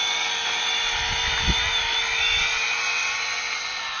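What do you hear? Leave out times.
WLToys V950 RC helicopter's brushless electric motor whining high over the whir of its rotor blades as it hovers and flies, the whine wavering up and down in pitch.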